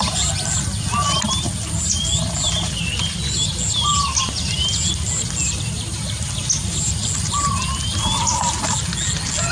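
Outdoor ambience of scattered short chirping animal calls over a steady low rumble, with a single sharp click about one and a half seconds in.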